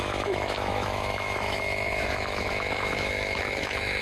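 A motor running steadily: a constant buzzing drone with a thin high whine over it, and a few light clicks and knocks.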